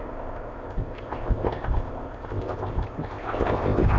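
Splashing and lapping of river water around a hooked rainbow trout being brought in to the net, with small sharp splashes over a steady rushing and getting louder near the end.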